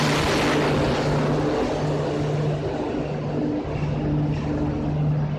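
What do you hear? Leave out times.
Rajdhani Express passenger coaches rolling past at speed close by as the train enters the platform.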